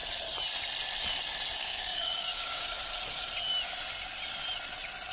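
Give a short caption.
Domestic chickens clucking and a rooster crowing in the background, mixed with clicks and knocks from handling raw chicken pieces and clay pots.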